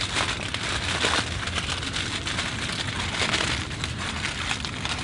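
Aluminium foil crinkling steadily as it is wrapped and pressed by hand around a bagged air layer on a fig branch.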